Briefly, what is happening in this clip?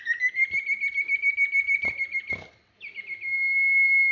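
Common iora (cipoh) singing two long high whistles.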